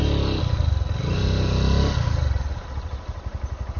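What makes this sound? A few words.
motorcycle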